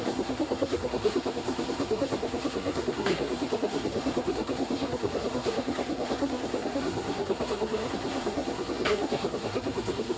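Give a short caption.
A machine motor running with a steady, engine-like drone that pulses quickly.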